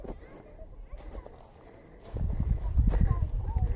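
Open-air ambience: an uneven low rumble on the microphone that gets louder from about halfway through, with faint distant voices and a few short high chirps.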